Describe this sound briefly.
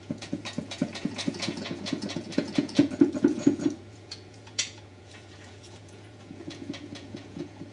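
Scattered metal clinks, knocks and scrapes of a pry bar and tools working at the joint between an engine and its automatic gearbox bell housing to lever them apart.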